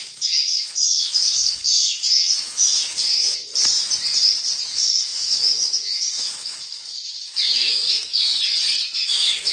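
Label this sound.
nestling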